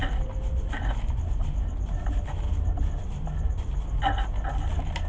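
A young duck pecking dried corn kernels off a tile floor: irregular clicks and taps of its bill against the kernels and tiles, with a few louder taps about half a second in and around three and a half and four and a half seconds in, over a steady low rumble.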